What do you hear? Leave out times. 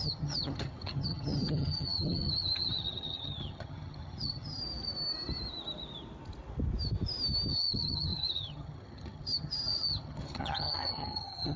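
A flock of domestic pigeons flying, with irregular whooshes of wings and a swung flag. Over it comes a series of shrill whistles, each falling in pitch.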